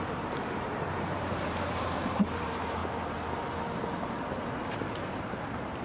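Steady road traffic noise from cars passing on a city street, with a low drone that stops about halfway through and a single short knock near the middle.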